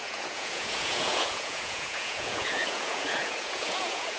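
Small waves washing onto a sandy beach, a steady hiss of surf that swells and eases, with some wind buffeting the microphone.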